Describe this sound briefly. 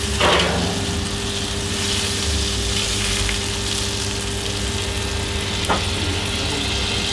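Butter and caramelising brown sugar sizzling in a stainless steel pan over a hot grill while being stirred.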